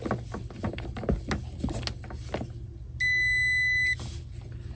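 Fieldpiece SC640 clamp meter's continuity beeper giving one steady beep just under a second long, about three seconds in: the condensate float switch is showing continuity. Before it, small clicks and rustles of handling the test leads and wires.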